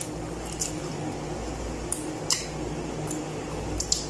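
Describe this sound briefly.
Wet chewing, sucking and lip-smacking sounds of someone gnawing a spiced goat trotter (paya) by hand, as scattered short wet clicks and squishes. A steady low hum runs underneath.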